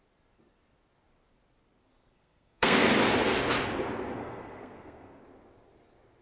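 A single rifle shot from a Mauser bolt-action rifle chambered in .300 Savage, about three seconds in. The loud report rings on and dies away slowly over about three seconds under the roofed firing line.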